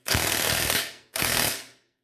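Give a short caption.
Cordless impact driver in short hammering runs, tightening the bolts that hold a lawn mower engine to the deck.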